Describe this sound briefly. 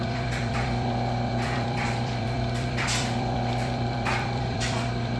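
Metal lathe running steadily while a twist drill, held in a drill chuck in the spinning three-jaw chuck, bores all the way through a piece of round stock fed from the tailstock: a steady motor hum with scattered faint ticks from the cut.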